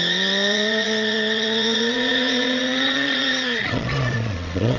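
Honda FireBlade SC28's inline-four engine held at high revs while the rear tyre squeals in a burnout, the pitch creeping slowly up. About four seconds in the revs drop suddenly, and near the end the throttle is blipped once.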